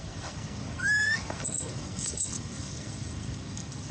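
Baby long-tailed macaque crying: a rising, whistle-like squeal about a second in, then two short, very high-pitched shrieks, the last one the loudest.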